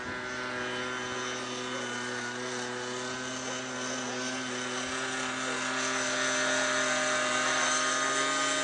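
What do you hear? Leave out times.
T-Rex 600 nitro-powered R/C helicopter in flight, its glow engine and rotor running at a steady pitch.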